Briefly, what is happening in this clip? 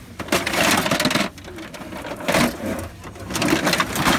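Clattering and rattling of hard objects being handled, in several loud irregular bursts, ending with a few sharp clicks.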